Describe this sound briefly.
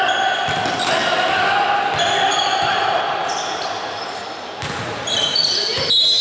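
Basketball being dribbled and bounced on an indoor court during play, with players' footsteps and indistinct voices calling out in the hall.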